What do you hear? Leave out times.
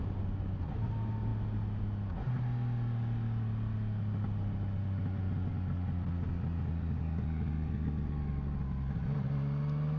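Yamaha Tracer 900 GT's three-cylinder engine running through its new Roads Italia Thunder Carbon exhaust while riding.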